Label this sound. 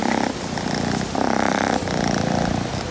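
cat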